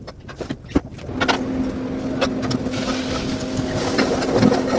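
A steady machine hum with one fixed low tone sets in about one and a half seconds in and runs on, with added hiss from about three seconds; before it, only faint scattered ticks.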